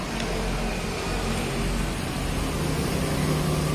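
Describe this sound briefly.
A few sharp clicks.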